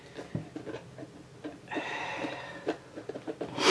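Old Kodak box camera being worked open by hand: small clicks and knocks as it is handled, and a grating scrape lasting under a second partway through as the rusted-on metal part shifts.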